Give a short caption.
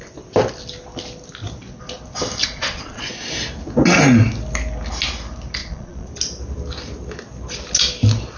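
Close-up eating sounds: a person chewing mouthfuls of rice and dried-meat curry eaten by hand, with many small wet clicks and smacks of the mouth.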